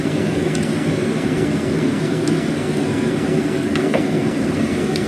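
Steady low hum from a kitchen appliance running beside the stove, with a few faint light clicks.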